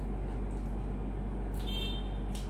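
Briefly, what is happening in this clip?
Pani puri being eaten: a few short crisp clicks and crunches as the puri shells are cracked open, handled on the plates and bitten, over a steady low hum.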